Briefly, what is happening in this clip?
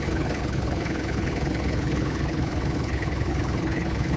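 Toyota 2L four-cylinder diesel engine idling steadily, with no change in speed.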